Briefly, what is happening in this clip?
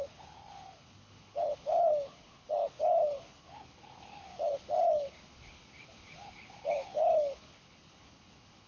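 Spotted dove cooing, a decoy bird calling to draw wild doves.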